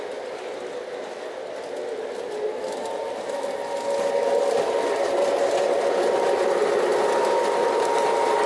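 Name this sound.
model train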